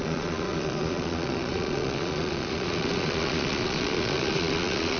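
Spindle of a Mazak Quickturn Nexus 250-II CNC turning center running free at about 1,500 RPM, the empty hydraulic chuck turning without cutting: a steady machine hum with a couple of steady tones, growing slightly louder about halfway through.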